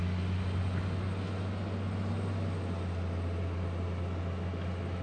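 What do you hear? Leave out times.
Side-tipping ballast wagons being unloaded.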